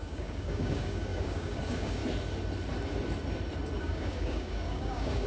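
Local passenger train pulling into a station platform, its wheels rumbling steadily over the rails, heard from the open doorway of the moving coach.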